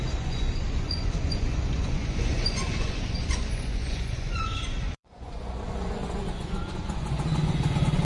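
Steady low rumbling noise of road traffic, broken by a brief cut to silence about four and a half seconds in.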